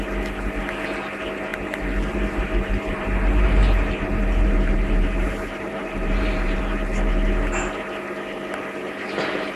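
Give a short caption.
Steady electrical hum of a reef aquarium's pumps over an even hiss of moving water.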